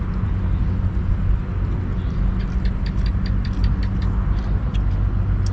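An engine running steadily at idle, with a quick run of light ticks about two and a half seconds in.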